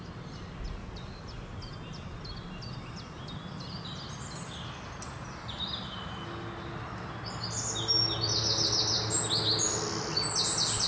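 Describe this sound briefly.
Wild birds singing and chirping over a steady low rumble of outdoor ambience.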